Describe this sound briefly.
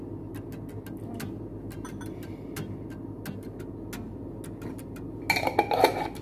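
Metal spoon scraping and tapping ground coriander out of a glass jar into a ceramic bowl.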